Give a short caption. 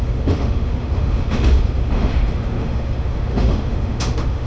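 Diesel railcar running along the line, with the rumble of the wheels and irregular clicks as they pass over rail joints.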